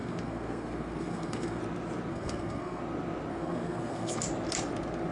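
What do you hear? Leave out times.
Sharp plastic clicks and snaps as a laptop's screen bezel is pried loose with a small flat screwdriver, its clips releasing one by one.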